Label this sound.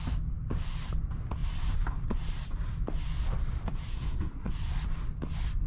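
push broom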